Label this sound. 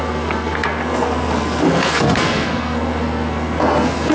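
martial arts practice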